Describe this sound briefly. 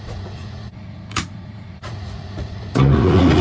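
Footsteps first.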